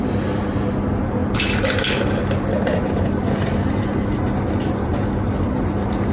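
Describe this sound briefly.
Thick smoothie pouring steadily from a blender jug into a glass pitcher.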